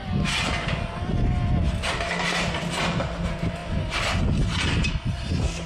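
Steel corral gate and panels of a hog trap rattling and scraping as they are handled, in a run of short metallic clanks and rasps, about six in all, over a low rumble.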